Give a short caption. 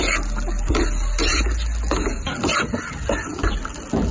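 A flat metal spatula scraping and knocking against a metal kadai as cooked rice is stirred and tossed, in irregular strokes.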